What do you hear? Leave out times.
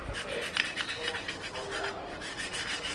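A stiff brush scrubbing a stainless-steel gas stove top around a burner in rapid, repeated strokes.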